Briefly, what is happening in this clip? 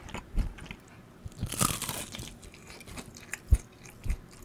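Close-miked eating: chewing of spicy tteokbokki rice cakes and crunchy bites into a batter-fried Korean twigim, many short crunches and mouth clicks throughout.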